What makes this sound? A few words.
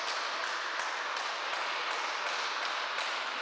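crowd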